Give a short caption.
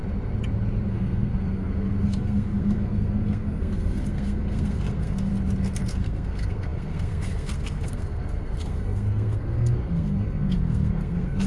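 Low, steady rumble of an idling car heard from inside its cabin.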